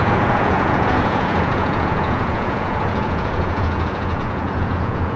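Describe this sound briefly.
Train rolling past.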